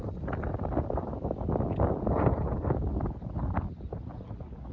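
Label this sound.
wind noise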